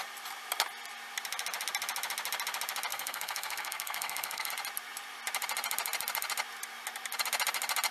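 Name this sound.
hammer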